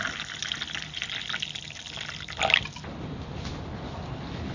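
Liquid splashing in a ceramic mug as a drink is stirred with a wooden spoon, with a sharp knock just before the sound cuts off about two and a half seconds in; a quieter low rumble follows.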